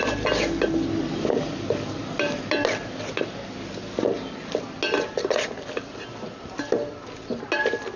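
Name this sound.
spatula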